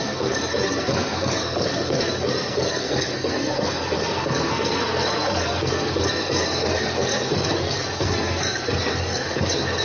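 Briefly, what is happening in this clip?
Powwow drum group beating a big drum in a steady, even rhythm for the dance, echoing through a large arena.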